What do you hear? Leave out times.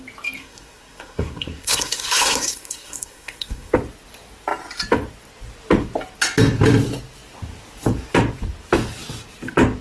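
Wooden spoon stirring thin teff batter in a plastic bucket: irregular clicks and knocks of the spoon against the bucket, with wet slaps and drips of batter.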